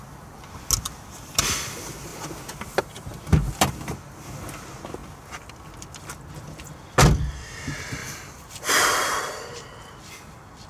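A car's passenger door being opened and shut as someone climbs out: latch clicks and knocks, clothing rustling against the seat, then the door closing with a heavy thump about seven and a half seconds in, the loudest sound, followed by a rustling swell.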